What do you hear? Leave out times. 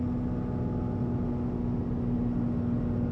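Lake Renegade amphibian's pylon-mounted pusher engine and propeller, a steady drone heard from inside the cockpit.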